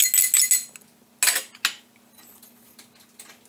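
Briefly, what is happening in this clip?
Metal spoon clinking and scraping against small china bowls as spices and paste are spooned out and tipped onto raw chicken, in a string of separate clinks.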